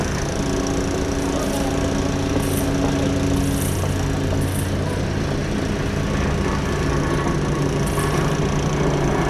LA BAIGNOIRE DES AGITÉS/La dameuse et le rateaux
Toulouse, France